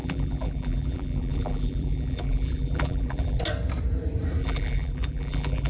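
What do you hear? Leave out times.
Scattered small clicks and light scraping of hands and a screwdriver working on intake and turbo hardware in an engine bay.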